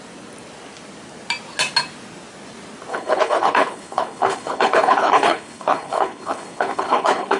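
A metal spoon clinks two or three times against a small glass cup, then the glass, holding thick avocado cream, is knocked and shuffled rapidly against the table in a long run of quick taps and rubbing to settle and level the filling.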